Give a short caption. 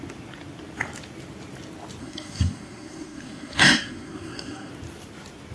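A metal spoon knocking and scraping on a plate while eating.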